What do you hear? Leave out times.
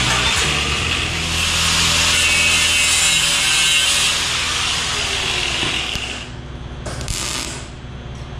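Handheld angle grinder grinding metal in a steady, loud run.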